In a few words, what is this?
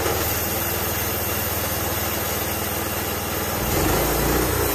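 sawmill engine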